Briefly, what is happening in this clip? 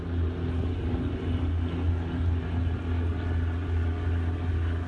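A boat's engine running steadily: a loud, constant low hum with overtones above it.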